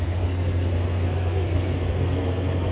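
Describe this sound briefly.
Commuter train pulling away: passenger coaches rolling past with wheel-on-rail noise over a steady low drone, the sound gradually fading as the cab car at the rear passes and recedes.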